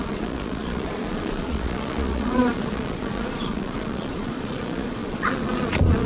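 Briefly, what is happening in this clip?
Carpathian honey bees buzzing steadily around an opened hive. A few short, louder sounds stand out.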